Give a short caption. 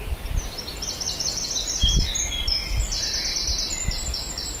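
Small woodland birds singing.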